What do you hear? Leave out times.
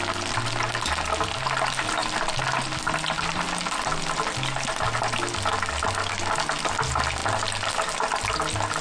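Battered prawns deep-frying as tempura in hot oil: a steady, dense crackle and sizzle of the batter cooking.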